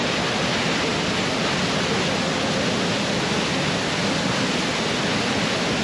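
Steady, loud rushing of a waterfall, Devi's Fall.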